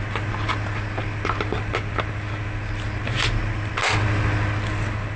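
Light plastic clicks and rattles from a cordless drill and its battery pack being handled, then a sharp snap about two-thirds of the way through as the INGCO 20V slide-on battery latches into the drill's base.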